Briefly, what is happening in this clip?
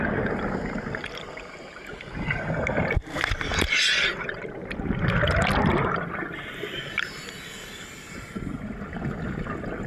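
Scuba diver's breathing heard underwater.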